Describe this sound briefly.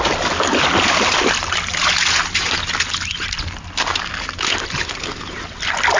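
Shallow creek water splashing and sloshing as a small dog wades at the edge.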